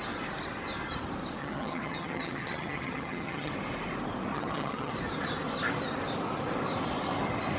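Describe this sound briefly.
Grey herons calling at the nest, harsh chattering calls repeated in bouts, with crows cawing in the background.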